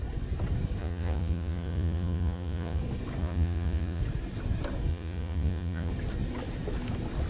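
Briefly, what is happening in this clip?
Wind rumbling on the microphone over open water from a small boat, with a few light knocks.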